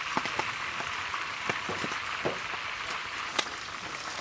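Stingray pieces frying in a large metal pan, a steady sizzle with scattered sharp pops and crackles, the loudest pop a little after three and a half seconds in.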